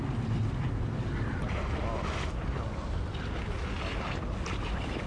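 Outdoor ambience: a steady low rumble of wind on the microphone, with faint distant voices.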